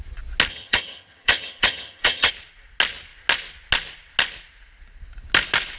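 Pistol gunfire: a fast string of ten shots in under four seconds, then a pause of about a second and two more quick shots near the end.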